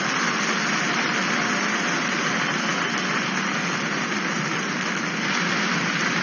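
Large arena crowd applauding and cheering after a vault, a steady wash of noise.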